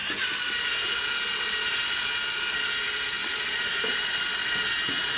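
LEGO EV3 robot's motors and plastic gear trains whining steadily as it drives, cutting off abruptly just before the end.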